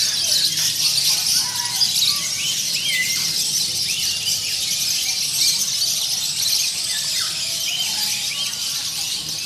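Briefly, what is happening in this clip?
Many caged songbirds of mixed species singing at once: a dense, continuous high-pitched chorus of overlapping chirps, trills and short whistled glides.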